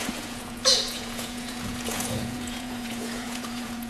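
Soft rustling and small clicks of firefighters' turnout coats and SCBA facepiece straps being handled as the masks are put on, with one louder brushing sound about a second in. A steady low hum runs underneath.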